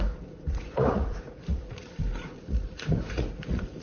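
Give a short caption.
Thick yellow slime being stretched, folded and squeezed by hand, giving irregular sticky pops and squishes.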